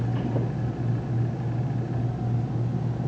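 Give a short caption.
A steady low mechanical hum with a rumble, pulsing slightly, under faint sounds of a dry-erase marker writing on a whiteboard.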